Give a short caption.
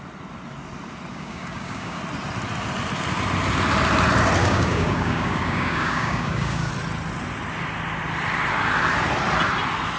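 Road vehicles passing close by, one after another: four pass-bys that each swell and fade.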